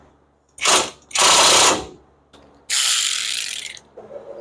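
Cordless ratchet spinning a nut onto the lower strut through-bolt in three runs: a short one about a second in, a longer, louder one just after, then a third near the three-second mark that winds down.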